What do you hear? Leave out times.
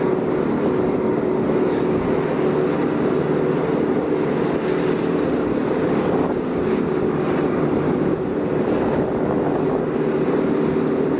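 Speedboat running at high speed: a loud, steady engine drone with a constant hum, over the rush of water and spray along the hull.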